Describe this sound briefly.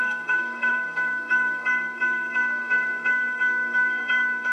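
Railroad grade-crossing warning bell ringing in rapid, evenly spaced strokes.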